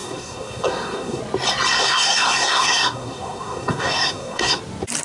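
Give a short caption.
A thin stick stirring and scraping around a plastic bowl of water and soaked crepe paper, with a few sharp taps against the bowl.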